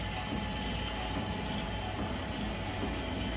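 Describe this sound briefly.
Pillow-wrap packing machine running steadily: its chain-and-sprocket drive and gears make a continuous mechanical rattle over a steady high whine.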